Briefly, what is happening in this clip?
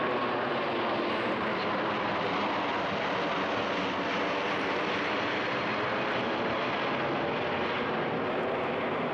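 Jet engines of an Airbus A380 roaring as it climbs out overhead, the roar sliding in pitch as the aircraft passes.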